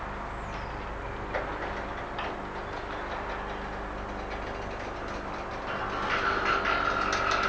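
Wooden up-and-over garage door swinging open, its mechanism rumbling with a couple of knocks, then clattering and squealing more densely from about six seconds in.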